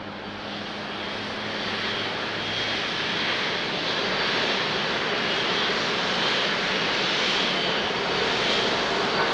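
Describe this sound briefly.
Boeing 767 jet engines at takeoff thrust.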